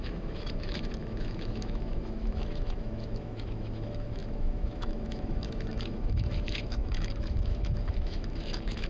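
Wind buffeting the microphone in a low rumble, with many faint clicks throughout.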